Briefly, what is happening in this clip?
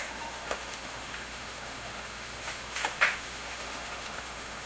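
Fish simmering in coconut milk in a stainless pan on a portable gas stove, a faint steady bubbling hiss. Scattered clinks of metal utensils against the pan and a plate break in.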